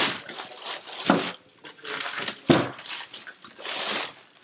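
Plastic wrap crinkling and tearing in irregular bursts as it is pulled off scooter handlebars, with two knocks about a second and a half apart.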